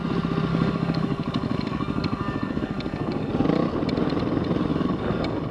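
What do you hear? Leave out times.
Off-road motorcycle engine running under way, its note rising and falling with the throttle.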